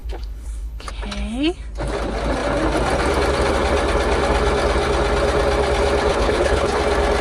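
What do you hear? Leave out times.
Singer Patchwork electric sewing machine stitching through layered paper.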